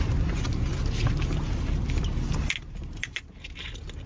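Low steady rumble inside a car. A little past halfway it is cut by a sharp click, the rumble drops away, and two quick clicks follow about half a second later.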